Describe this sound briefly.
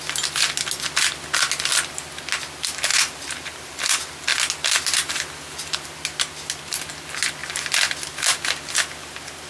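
Rubik's Cube being turned fast by hand: quick runs of irregular plastic clicks and clacks as its layers rotate.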